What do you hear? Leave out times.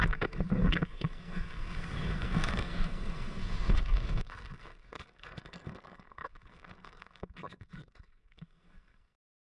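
Ocean whitewater rushing and spray splashing over a surfboard-mounted camera as the board rides a breaking wave.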